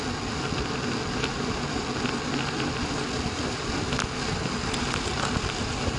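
Wind rushing over the microphone of a bike-mounted camera while cycling at about 25 km/h, a steady low rumble mixed with tyre and road noise, with a few sharp clicks.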